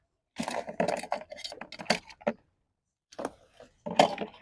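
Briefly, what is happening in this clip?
Large crabs and a crab trap being handled: irregular bursts of clinking, rattling and scraping, with short pauses between them, as a crab clamped onto the trap is worked free and added to the catch.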